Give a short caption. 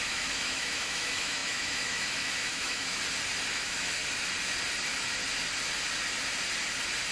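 Wet wire drawing machine with rolling cassette dies running at steady speed: a continuous mechanical hiss and whir with a few faint steady high-pitched tones.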